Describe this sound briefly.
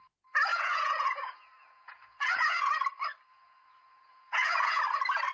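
Domestic turkeys gobbling over and over.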